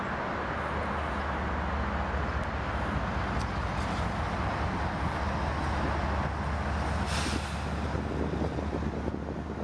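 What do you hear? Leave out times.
Union Pacific diesel-electric freight locomotives running with a steady low engine drone as the train rolls into the yard, with a few brief high hisses.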